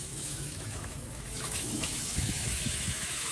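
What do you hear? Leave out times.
Water running steadily from a kitchen tap, with two brief, abrupt dropouts.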